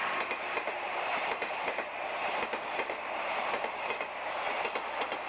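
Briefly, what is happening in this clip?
Passenger coaches of the Euroliner rolling past close by, their wheels clicking over rail joints in an irregular clatter over a steady rumble of running gear.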